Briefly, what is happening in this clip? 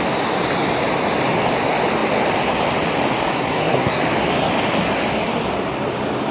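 Mountain river rushing steadily over rocks and small cascades.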